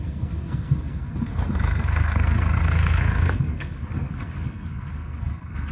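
Steady low rumble of wind on the microphone by a canal, with a small bird calling a quick run of high, falling chirps, about four a second, starting about three and a half seconds in.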